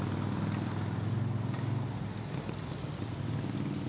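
Steady low rumble of riding a cargo bike along a bike path: tyre and road noise mixed with wind on the microphone.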